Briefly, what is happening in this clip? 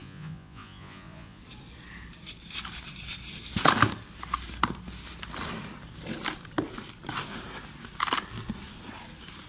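Dry red dirt blocks crumbled by hand into a tub of loose powdered dirt: irregular gritty crunches and crackles.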